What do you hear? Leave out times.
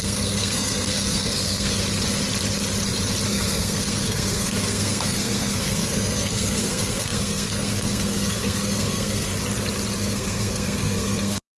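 Chicken thighs frying in a little vegetable oil in a non-stick pan, a steady sizzle with a constant low hum underneath.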